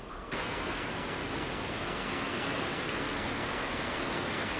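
Rushing water of a mountain stream, a steady loud hiss that cuts in suddenly about half a second in.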